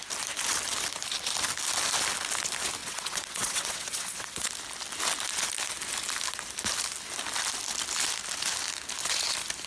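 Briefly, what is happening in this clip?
Dry leaf litter rustling and crackling as a hand digs through it and pulls up clumps of a plant, in short irregular bursts.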